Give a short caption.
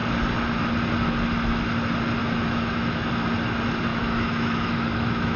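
Jet ski engine running steadily at speed while towing an inflatable ringo tube: a constant low hum over the rush of its churning wake.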